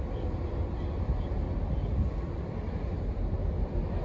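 Steady low rumble from the passenger/ro-ro ferry Ben-my-Chree manoeuvring slowly close by, its engines and propeller wash churning the water.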